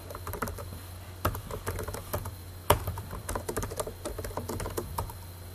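Computer keyboard typing: irregular runs of keystrokes entering a login and a router command, with two harder key strikes about one and two and a half seconds in. A steady low hum runs underneath.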